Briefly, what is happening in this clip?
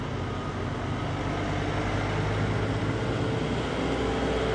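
Diesel semi tractor-trailers driving slowly past in a line, their engines running steadily.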